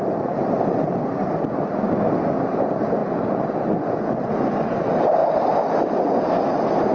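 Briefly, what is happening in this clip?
Steady rush of wind over the microphone and road noise while riding a Honda CBR250R motorcycle, the engine under it.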